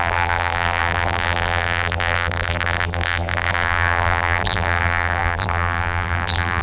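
Rural dawn ambience: a steady, distant hiss with a low rumble, swelling and easing, with a few short bird chirps in the second half.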